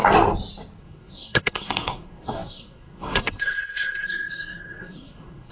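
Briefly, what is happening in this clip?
Computer keyboard keys clicking in scattered, irregular keystrokes.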